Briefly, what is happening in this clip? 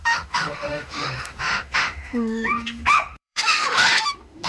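A flock of white domestic geese honking, many calls overlapping.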